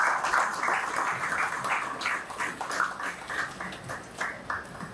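Audience applauding. The clapping is dense at first, then thins out into scattered claps and fades away toward the end.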